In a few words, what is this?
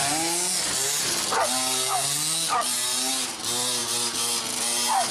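RC car engine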